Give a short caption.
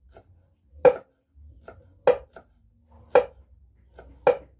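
A knife chopping food on a wooden cutting board.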